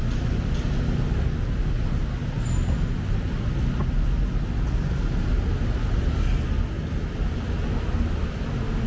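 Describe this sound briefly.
Steady road traffic rumble from cars and other vehicles running along a busy street.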